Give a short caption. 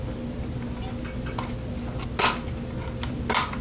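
Small plastic wire-to-board connectors being pulled off a circuit board by hand: a series of sharp clicks at irregular intervals, with quiet between.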